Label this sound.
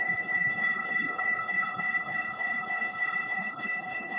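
crossing bell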